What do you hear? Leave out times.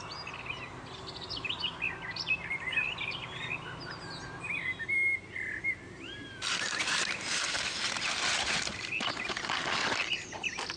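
Songbirds chirping and singing.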